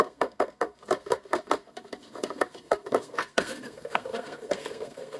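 A rough-sided scouring sponge with dish soap scrubbed hard over a Yamada single-handled wrought-iron wok, in quick back-and-forth strokes of about five a second. After about three and a half seconds the strokes blur into steady rubbing. The scrubbing washes off the wok's factory coating before it is seasoned.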